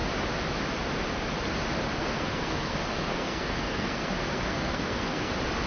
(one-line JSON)
{"title": "Mursteig, Graz, Austria - river Mur flow", "date": "2012-09-02 12:50:00", "description": "sound of river Mur near Mursteig pedestrian bridge. the river flows quick and wild at this place.\n(PCM D-50, DPA4060)", "latitude": "47.07", "longitude": "15.44", "altitude": "354", "timezone": "Europe/Vienna"}